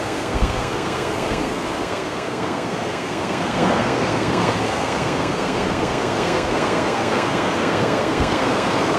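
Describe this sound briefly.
Heavy storm surf of 20-foot seas breaking against a rocky shore.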